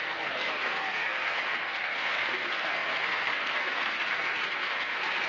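Studio audience applauding, a dense, steady clapping.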